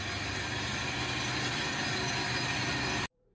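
Laboratory sieve shaker running with a stack of metal sieves: a loud, steady mechanical noise with a low hum underneath. It starts sharply just after the start and cuts off abruptly about three seconds in.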